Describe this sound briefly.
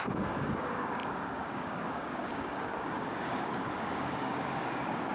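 Steady background noise of distant road traffic.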